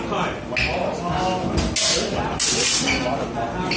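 Swords clashing in a fencing bout: a light knock, then two loud, bright clashes about half a second apart, each with a brief ringing tail.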